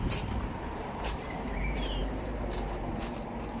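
Outdoor background noise: a low steady rumble with a few faint clicks and one short rising chirp about two seconds in.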